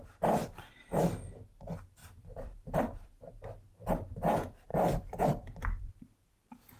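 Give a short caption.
Pencil scratching on watercolour paper in a series of short separate strokes while a boat outline is sketched.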